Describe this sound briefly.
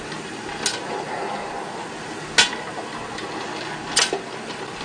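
Electric stir-type popcorn popper popping its kernels under a clear dome: sharp pops over a steady sizzle.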